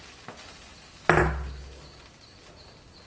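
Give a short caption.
Hot tempering oil from a ladle sizzling in rasam and dying away.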